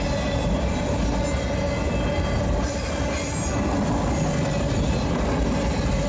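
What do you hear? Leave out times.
Freight train of refrigerated boxcars rolling past at close range: a steady, loud rumble of steel wheels on rail.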